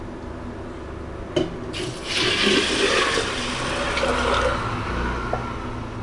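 Water poured from a steel pot into a steel container of drained, soaked jowar grains, splashing and filling: the fresh water of the daily soak change. The pour starts about one and a half seconds in, after a single short knock, and tapers off near the end.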